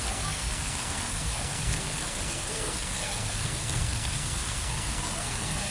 Millennium Park, Chicago, IL, USA - Crown Fountain - Street Level, Day Time
Recorded with Zoom H4N at the Crown Fountain. It was 82 °F, and children were playing in the fountain.
2 June 2017